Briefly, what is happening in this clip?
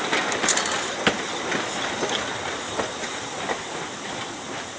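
Narrow-gauge steam locomotive approaching slowly with a goods train: steam hissing, with scattered clicks and knocks from the wheels and running gear.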